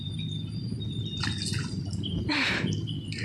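Dogs' paws splashing through shallow creek water, a few small splashes and then one louder splash a little past halfway, over a steady low hum.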